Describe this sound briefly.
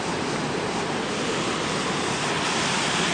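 Stream water rushing over rocks and a small cascade on bedrock, a steady hiss.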